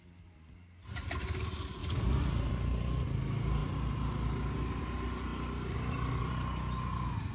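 Motor scooter engines running close by, starting up about a second in after a few clicks and then running steadily.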